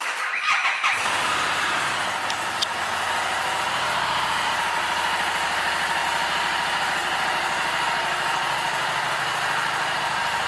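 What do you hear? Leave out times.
A 2018 Harley-Davidson Street 500's liquid-cooled V-twin being started: a few clicks.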